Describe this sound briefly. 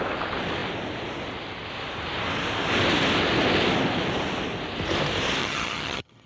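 Sea surf and wind.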